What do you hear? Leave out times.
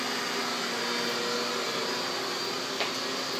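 35 mm film projector and platter system running, a steady mechanical whir and hum with a few constant tones.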